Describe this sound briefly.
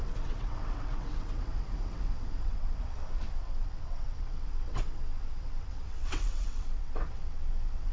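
Bus engine and road noise heard from the front of the cabin while driving.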